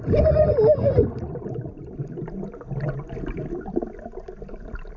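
A freediver's muffled cry underwater: a wavering held note, about a second long near the start, is followed by low water noise and bubbling around the camera.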